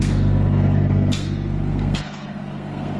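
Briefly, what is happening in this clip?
Kubota compact tractor's three-cylinder diesel engine running steadily at idle.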